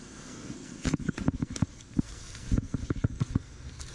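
Fillet knife cutting a redfish on a plastic cutting board: irregular clicks and knocks as the blade works past the bones and the fish is shifted on the board.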